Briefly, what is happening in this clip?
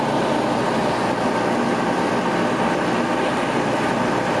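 Ultralight aircraft's engine and propeller running steadily in cruising flight, heard from inside the cockpit: an unchanging drone with several held tones.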